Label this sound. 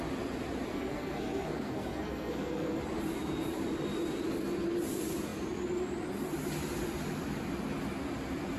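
subway train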